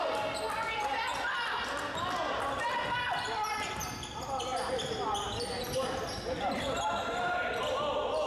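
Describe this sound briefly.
A basketball bouncing on a hardwood gym floor during play, with indistinct voices of players and spectators calling out, echoing in a large gym.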